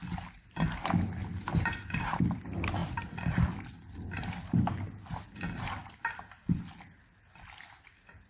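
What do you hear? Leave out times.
Hands squelching and squishing chunks of raw chicken through a thick yogurt marinade in a steel bowl, in irregular wet strokes and slaps.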